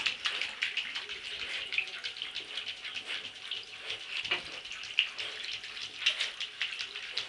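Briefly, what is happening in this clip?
A wet dog rolling and wriggling on the floor of an empty bathtub: wet fur rubbing and scrubbing against the tub, with irregular claw clicks and scrapes on the hard tub surface.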